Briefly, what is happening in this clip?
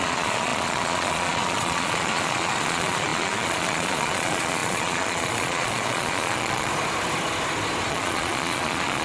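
Heavy fire brush truck's diesel engine idling steadily.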